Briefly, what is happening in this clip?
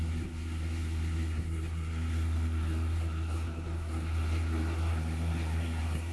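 New Holland T6.130 tractor's four-cylinder diesel engine running steadily under load while pulling a seed drill across the field, with a strong low hum.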